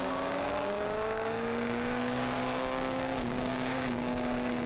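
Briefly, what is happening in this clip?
Suzuki GSX-R1000 K1's inline-four engine at track speed, heard from the bike's own onboard camera under heavy wind rush. The engine note falls away several times as the bike slows for corners and climbs again as the throttle opens.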